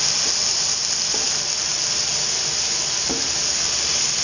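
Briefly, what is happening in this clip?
Squash, pork and eggplant sizzling in a wok, a steady frying hiss, with a metal ladle clicking and scraping against the pan now and then as the vegetables are stirred.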